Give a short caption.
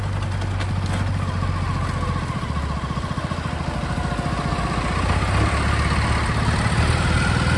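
Diesel engine of a JCB backhoe loader running under varying load, its revs stepping up and down as it works.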